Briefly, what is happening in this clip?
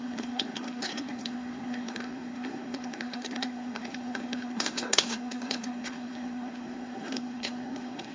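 Sheet steel being cut and handled: scattered sharp metallic clicks and clinks, a few much louder ones, over a steady hum.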